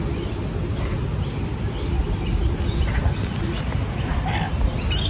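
Scattered short bird chirps, sparse at first and more frequent in the second half, with a brighter cluster of calls about five seconds in, over a steady low rumble.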